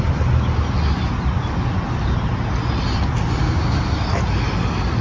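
Steady low outdoor background rumble, with a couple of faint clicks near the end.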